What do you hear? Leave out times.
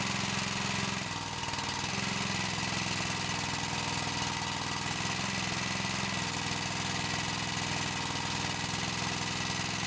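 Engine running steadily as the ATV and its hydraulically driven forestry trailer crawl through mud.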